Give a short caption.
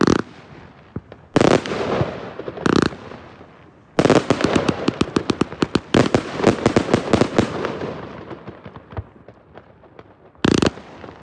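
Surex SFC193 '5 in 1' 193-shot combination firework battery firing.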